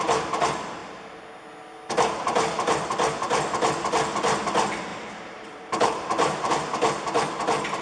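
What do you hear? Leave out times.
LVD Delta 1250 LB CNC turret punch press punching sheet metal.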